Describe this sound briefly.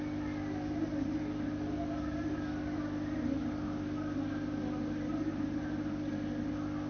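Aquarium pump humming steadily, a low, even electric hum with a few fixed tones.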